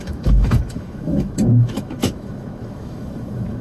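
Handling noises inside a car cabin: a couple of heavy low thumps, a short low hum, then one sharp click, over a steady low background hum.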